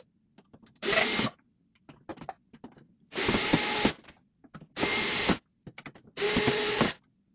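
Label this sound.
cordless drill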